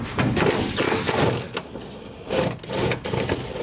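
Cordless Milwaukee power tool running in several short bursts, spinning off the bolts of an exhaust's rear mount.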